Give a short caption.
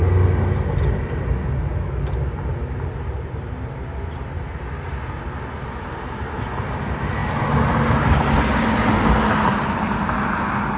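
Road traffic.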